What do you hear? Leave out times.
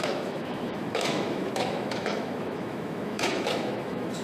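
Wooden chess pieces set down on a DGT board and chess clock buttons pressed during blitz play: about six sharp clicks and knocks, over a steady background hiss.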